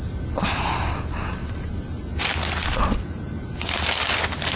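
Steady high insect chirring, cricket-like ambience, with a few soft rustles and one sharp click about two and a half seconds in.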